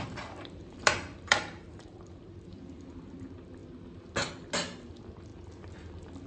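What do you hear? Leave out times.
A steel spoon clicking and scraping against a kadai as chicken pieces are stirred, in sharp separate strokes.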